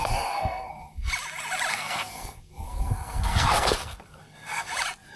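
A man breathing hard in short huffs and gasps as he strains to reel in a strong-pulling fish. The breathing comes over a low rumble of wind and rod-handling noise.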